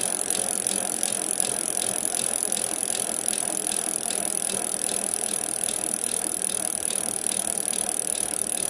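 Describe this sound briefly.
A bicycle.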